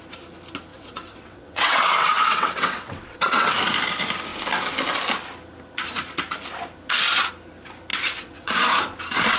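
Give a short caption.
Steel trowel scraping and smoothing wet concrete in a wooden form, in repeated rasping strokes.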